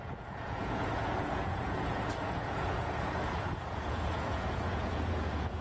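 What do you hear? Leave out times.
Mercedes-Benz MBE 4000 12.8-litre inline-six diesel of a 2003 Freightliner FL112 semi tractor idling with a steady low rumble.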